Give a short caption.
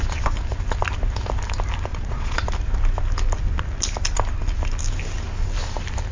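Close-miked chewing of soft mousse-topped layer cake: many short wet mouth clicks and lip smacks, over a steady low hum.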